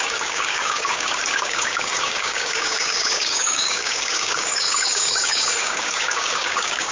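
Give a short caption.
Small stream trickling steadily over rocks.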